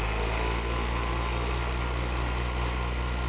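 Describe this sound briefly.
Powered paraglider's paramotor engine and propeller running steadily in flight.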